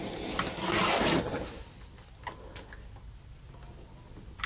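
A small screwdriver scraping and prying along the seam of an HP 15 laptop's plastic bottom case. The rough scraping lasts about two seconds and is loudest about a second in; a few faint clicks follow.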